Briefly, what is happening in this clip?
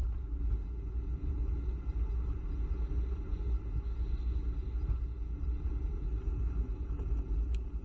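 Steady low wind and road rumble on the microphone of a handlebar-mounted camera on an electric bicycle riding along a highway shoulder, with highway traffic running alongside.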